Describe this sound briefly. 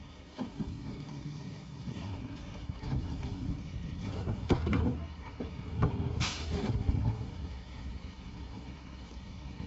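McNeilus rear-loader garbage truck's diesel engine idling and speeding up several times as the hydraulic cart tipper and packer run, with sharp bangs as trash carts are dumped and knocked against the hopper.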